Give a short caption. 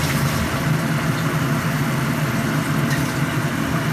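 Tomatoes, onion and garlic simmering in a wok, a steady bubbling sizzle with a low steady hum underneath.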